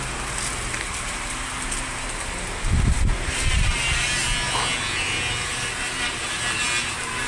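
Steady low electric hum of room tone, broken by two short, loud, low rumbles about two and a half and three and a half seconds in.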